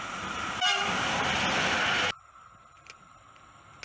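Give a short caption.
Train horn and passing trains, cut together from several recordings. Rail noise from a passing train builds and cuts off suddenly.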